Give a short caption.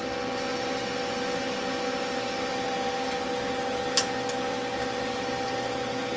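Small cooling fan running steadily with a low hum, blowing on the amplifier's heat sink, which was getting warm under drive. A few faint clicks sound over it.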